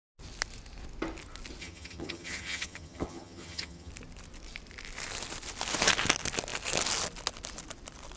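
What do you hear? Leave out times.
Dry straw nesting material rustling and crackling in irregular bursts.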